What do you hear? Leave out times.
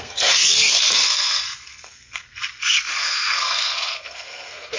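Traxxas Bandit RC buggy's electric motor whining with tyre noise as it speeds toward and past at high speed.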